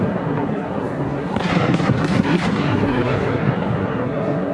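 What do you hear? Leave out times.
Large professional fireworks display: a continuous barrage of shell bursts and crackle, loud throughout.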